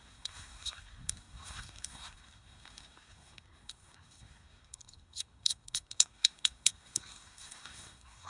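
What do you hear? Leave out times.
Sharp clicks as tent stakes and guy lines are pulled and gathered while an ultralight tent is taken down.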